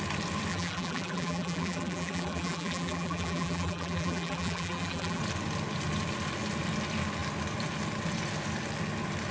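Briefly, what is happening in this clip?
Battered banana fritters sizzling steadily in hot oil in a frying pan.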